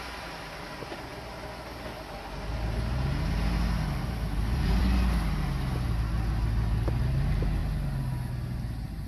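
2006 Dodge Ram pickup truck's engine running, then pulling away: its pitch rises and falls a few times as the truck accelerates off, loudest about halfway through and fading near the end as it drives off.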